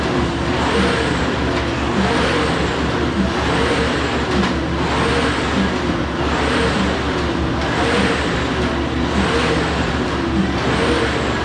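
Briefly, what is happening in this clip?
Air rowing machine's fan flywheel whirring.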